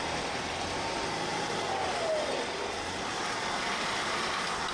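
Four-wheel-drive engine running steadily during a winch recovery up a rocky track, with a brief falling whine about two seconds in and a few sharp clicks near the end.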